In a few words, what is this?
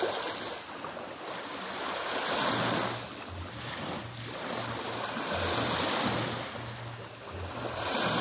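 waves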